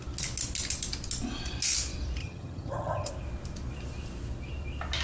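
A ratchet wrench clicking in a quick run of sharp clicks, then a louder click near two seconds in and a few scattered clicks and taps as a motorcycle oil filter is loosened.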